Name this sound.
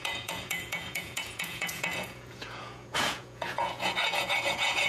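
scraping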